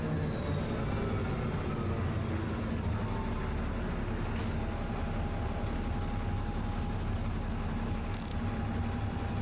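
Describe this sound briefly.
Inside a moving city bus: a steady low rumble of the running bus.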